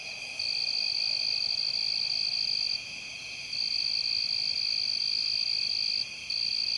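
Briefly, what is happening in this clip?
Dusk chorus of insects: several layers of steady, high-pitched trilling.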